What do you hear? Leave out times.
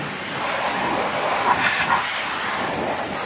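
Pressure washer jet spraying water onto a car wheel and tire, rinsing off wheel-cleaner foam.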